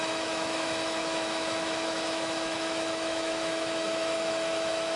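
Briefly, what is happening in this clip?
CNC router spindle cutting HDPE plastic with its dust-extraction vacuum running.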